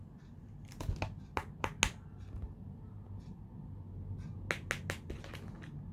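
Cracked smartphone screens and phone parts being handled and moved about, giving scattered sharp clicks and taps of glass and plastic: a few about a second in, a couple around two seconds, and a cluster near five seconds.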